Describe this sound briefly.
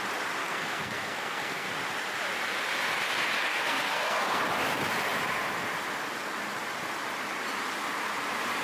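Road traffic.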